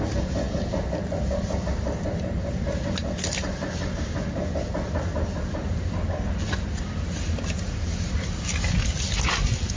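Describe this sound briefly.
Aluminium bonsai wire clicking and scraping as it is wrapped around a ficus branch and twisted tight with pliers, with a few sharper metallic clicks, over a steady low background hum.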